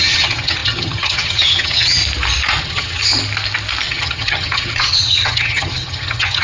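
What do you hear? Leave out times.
Cut boiled eggs sizzling in oil and butter on a tawa, with a spatula scraping and tapping on the pan as the pieces are turned. A steady sizzle runs throughout with frequent sharp clicks.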